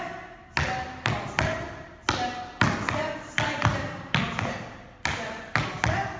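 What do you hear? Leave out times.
Tap shoes striking a studio floor in quick rhythmic clusters of sharp taps, each group ringing briefly in the room, as a beginner tap routine is danced.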